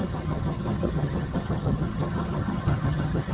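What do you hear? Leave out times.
Steam train running along the track, heard from an open carriage window: a steady rumble of the locomotive and the rolling carriages, with wind on the microphone.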